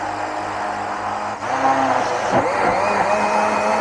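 Electric countertop blender running steadily, puréeing red-flesh dragon fruit with milk into a smooth liquid. The motor's pitch dips briefly and recovers about two and a half seconds in.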